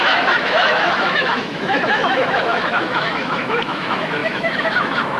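Audience laughter: many people chuckling and laughing together without a break, with no single voice standing out.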